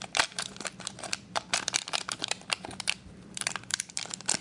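Foil blind bag crinkling and crackling in irregular bursts as fingers squeeze and pull it open.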